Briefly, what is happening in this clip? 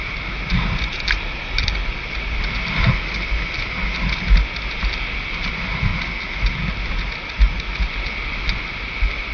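Hand-pulled beach sand cart rolling over sand.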